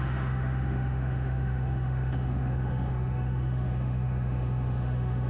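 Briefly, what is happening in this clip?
Vehicle engine running steadily at cruising speed, a constant low hum heard from inside the cab over tyre and road noise.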